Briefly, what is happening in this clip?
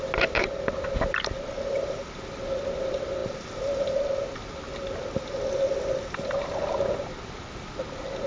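Underwater sound picked up by the camera.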